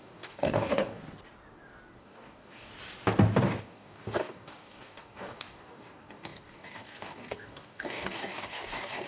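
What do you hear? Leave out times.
Workshop handling noise: cups, tins and tools knocking and clattering on a bench.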